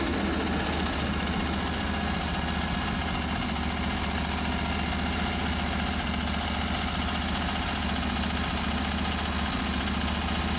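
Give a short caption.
Norwood portable bandsaw sawmill's engine running at idle.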